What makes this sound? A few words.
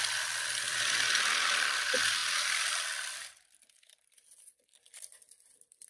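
reciprocating saw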